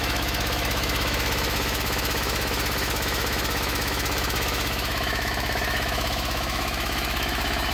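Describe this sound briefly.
Small high-compression diesel engine converted to run on wood gas, running at a steady speed.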